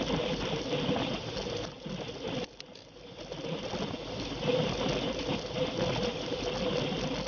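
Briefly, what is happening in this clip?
Bicycle ridden at speed on asphalt: a continuous whir of tyres and drivetrain with rattling, its level dipping briefly several times.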